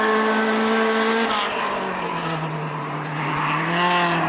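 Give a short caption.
Fully tuned Toyota TE27 2T-G twin-cam four-cylinder on Solex carburettors, revving hard.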